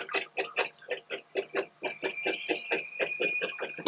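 Large tailor's scissors cutting along cloth in a quick, even run of snips, about five or six a second.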